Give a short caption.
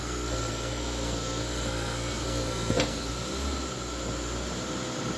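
Diesel engine of the machine carrying a CAT clamshell grab runs steadily, with hydraulic whine as the grab is turned.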